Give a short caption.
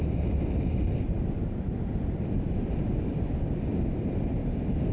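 Wind rushing over a GoPro's microphone as a paraglider flies through the air: a steady low rumble.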